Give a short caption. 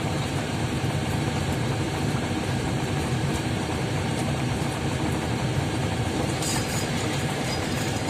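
Steady rain falling on a corrugated shelter roof and the water around it, an even dense patter.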